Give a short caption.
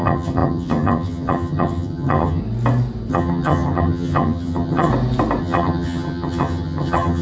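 Metal fork stirring and scraping through cooked spaghetti squash strands in the squash shell, with many light irregular clicks of the fork. A low steady hum runs underneath.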